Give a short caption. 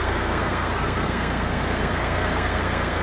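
Mack CF fire engine idling steadily, a constant low engine rumble.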